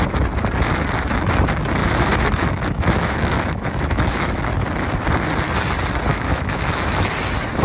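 Strong wind buffeting the microphone, with water rushing and splashing along the hull of a heeling sailboat under way.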